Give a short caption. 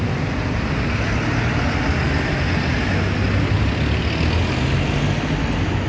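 Steady low rumble of background noise with a hiss above it, with no clear tones or rhythm.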